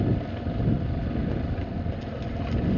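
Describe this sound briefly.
Yamaha Serow trail bike's single-cylinder four-stroke engine running while ridden off-road on a dirt track. The revs swell and ease off repeatedly as the throttle is opened and closed.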